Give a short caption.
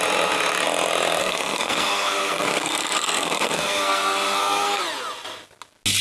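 Electric hand mixer running with its beaters in a glass bowl, mixing sifted flour and cocoa into cake batter, its pitch dipping and rising a little as it works.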